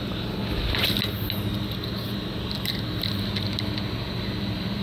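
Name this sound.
water splash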